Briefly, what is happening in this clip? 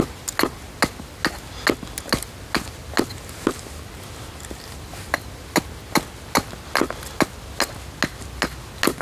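Small hatchet chopping into a hand-held stick resting on a wooden chopping block, roughing out one side of a wooden wedge.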